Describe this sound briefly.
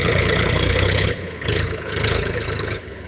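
Powertrac 439 Plus tractor's diesel engine running steadily.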